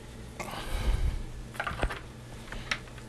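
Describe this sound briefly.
Light clicks and taps of small tools and test probes being handled on a workbench.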